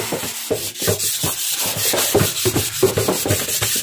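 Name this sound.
sander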